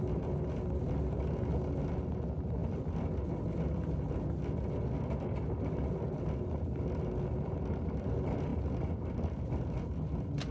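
Steady low rumble of a moving vehicle, with a faint steady hum above it.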